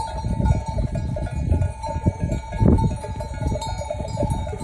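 Bells on a flock of grazing sheep ringing steadily and continuously, over an uneven low rumble. There is one loud thump about three seconds in.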